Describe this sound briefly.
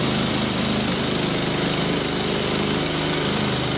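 Woodland Mills HM130 Max portable band sawmill running under load, its small gas engine running steadily while the band blade saws through an old railroad tie.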